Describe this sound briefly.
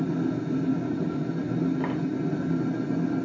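Gas burner firing steadily into a homemade foundry furnace built from an old gas cylinder: a continuous low rushing roar of burning gas.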